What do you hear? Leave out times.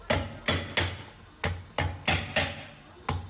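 Cleaver striking garlic cloves on a wooden chopping board to crush them.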